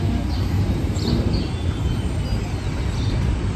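Outdoor ambience: a steady low rumble, with small birds chirping briefly a few times.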